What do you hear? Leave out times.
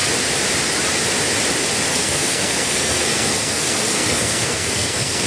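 Loud, steady rushing of a waterfall heard from the trail above it, an even noise with no breaks.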